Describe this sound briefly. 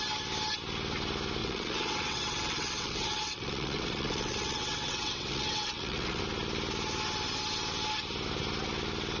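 A homemade table circular saw, its large blade driven by a stationary engine, running steadily while cutting waru (sea hibiscus) planks. The engine drone carries on throughout.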